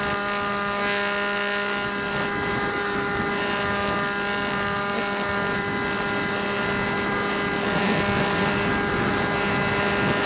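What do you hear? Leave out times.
RC airplane's motor and propeller running steadily, a constant whine heard from the onboard camera.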